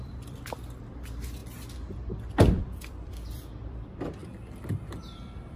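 Toyota Corolla Cross driver's door being opened as someone climbs out, then shut with one solid thump about two seconds in, followed by a few lighter clicks and knocks.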